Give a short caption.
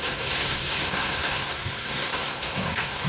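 Plastic wrapping crinkling and rustling as it is peeled off a new microwave oven.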